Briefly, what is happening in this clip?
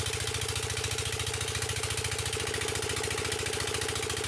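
Engine of a water-well drilling rig running steadily, its firing a fast, even beat.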